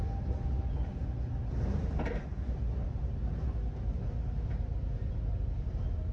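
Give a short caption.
Volvo B7TL double-decker bus on the move: a steady low engine drone with a faint whining tone that shifts in pitch, and a few sharp knocks and rattles.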